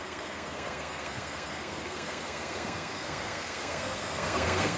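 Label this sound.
dump truck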